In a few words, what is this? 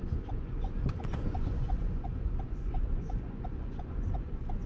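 turn signal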